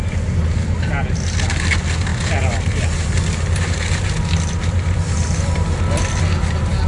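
Twin-engine wide-body jet airliner flying low overhead, its engines making a steady low rumble.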